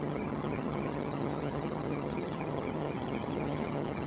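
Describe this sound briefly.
Rushing floodwater from a swollen lake and creek, a loud, steady roar with no change. Faint, short, high chirps repeat over it at times.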